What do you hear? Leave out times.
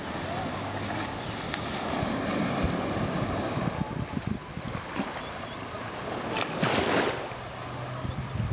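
Small sea waves lapping and washing at the water's edge, with wind buffeting the microphone.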